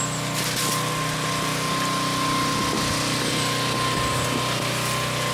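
A small engine running steadily, a constant hum with a thin high whine over it.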